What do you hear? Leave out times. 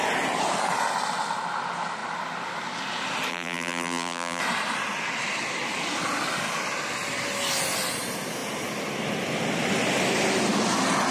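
Highway traffic passing close by: several trucks and cars go past one after another, the engine and tyre noise of each swelling and fading.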